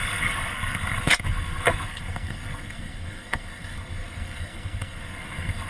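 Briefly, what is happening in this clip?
Mountain bike riding fast down a dirt and gravel singletrack, heard from a helmet camera: wind rush and rumble of the tyres, with several sharp knocks as the bike jolts over bumps.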